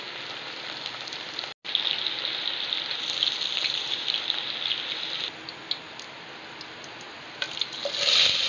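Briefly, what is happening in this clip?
Cut okra sizzling in hot oil in a metal pot.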